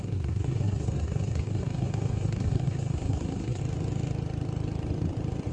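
Small engine of an old minibike running steadily while the bike is ridden slowly.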